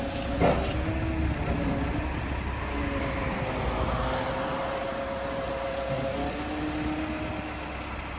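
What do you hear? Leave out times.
Volvo EW140B wheeled excavator's diesel engine running under load, with the hydraulic whine rising and falling in pitch as the boom and arm are moved.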